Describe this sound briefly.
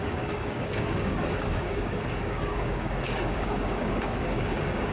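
Fresh vegetable stems snapped off by hand: five short, sharp snaps at irregular intervals.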